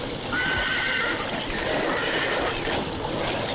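A horse whinnying faintly about half a second in, over steady outdoor background sound.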